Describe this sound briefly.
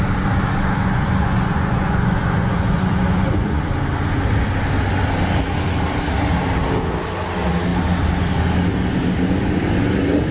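Supercharged 6.2-litre Hemi V8 of a 2022 Dodge Challenger SRT Hellcat pulling hard in a race, heard from inside its cabin.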